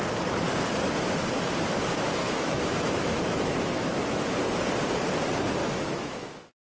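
Ocean surf washing steadily onto a rocky shore, fading quickly and cutting to silence about six and a half seconds in.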